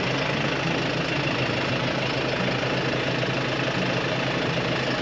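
Diesel engine of an OKA 4x4 truck running steadily with an even hum.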